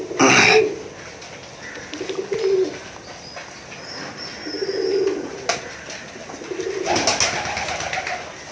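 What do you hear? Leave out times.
Domestic pigeons cooing.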